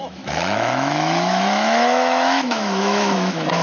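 Jeep Cherokee engine revving under load as its wheels spin in mud, with a short dip at the start. The pitch then climbs steadily for about two seconds, falls back just past the middle, and runs on at a lower, steadier speed.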